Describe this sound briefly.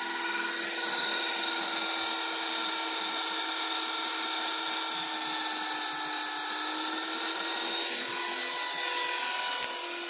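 HK 450 Pro TT electric RC helicopter in flight: a steady high motor and rotor whine whose pitch bends slightly as it manoeuvres.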